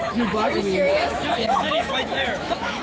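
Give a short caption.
Chatter of a group of teenagers: several voices talking over one another, with no clear words.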